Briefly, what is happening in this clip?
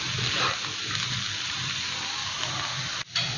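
Wooden spatula stirring fried rice in a hot wok just after the burner is turned off: a faint steady sizzle with soft scrapes and stirs.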